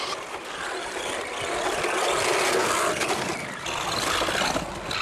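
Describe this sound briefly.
Electric radio-controlled rally car driving on a gravel course: a noisy mechanical sound of motor, drivetrain and tyres on gravel that swells and fades several times.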